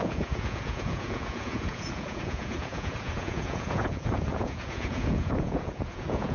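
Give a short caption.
Helicopter hovering overhead, its rotor and turbine engine running steadily.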